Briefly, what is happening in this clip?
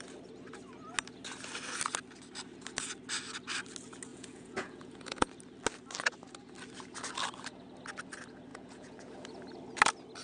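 Irregular clicks, taps and short scrapes of the model airplane and its onboard camera being handled, over a steady low hum.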